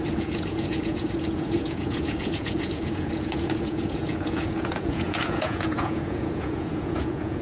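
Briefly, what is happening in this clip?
Pot of broth simmering on a wood-burning stove: a steady bubbling sound.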